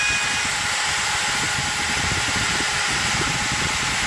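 Router spindle of an X-Carve CNC machine running at high speed while its bit mills wood, a steady high-pitched hiss with no change in level.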